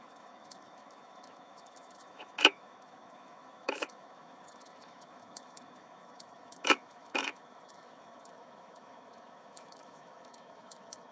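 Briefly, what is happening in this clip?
Irregular short clicks and knocks of hand tools and material being handled and set down: scissors, a plastic spreader and a wooden stick against the work. Underneath runs a faint steady hum.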